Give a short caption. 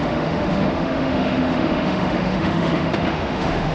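Volvo FH 540 truck's 13-litre six-cylinder diesel running steadily, with a few faint clicks over the hum.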